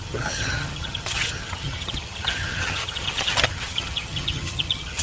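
Hands plucking tufts of annual meadow grass (Poa annua) out of sandy lawn soil and shifting on the ground: soft scuffing and rustling with scattered small clicks, and one sharp thump about two seconds in.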